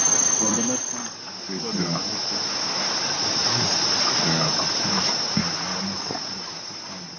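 Steady, shrill trilling of forest insects, with a change to a slightly lower pitch about a second in. Faint, broken low sounds lie underneath, with one small click near the end.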